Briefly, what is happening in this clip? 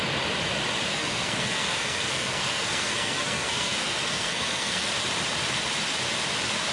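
Small creek cascade: water tumbling over a low rock ledge into a shallow pool, a steady rushing splash.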